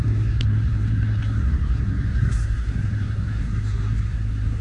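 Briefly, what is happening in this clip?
A steady low rumble, with a faint higher hiss over it.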